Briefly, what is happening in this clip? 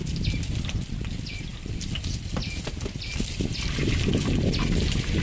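Dried fish frying in a pan of hot oil outdoors, crackling, with wind rumbling on the microphone.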